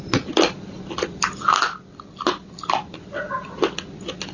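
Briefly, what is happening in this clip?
Close-miked biting and chewing of baked clay pieces: many sharp, dry crunches in an irregular run.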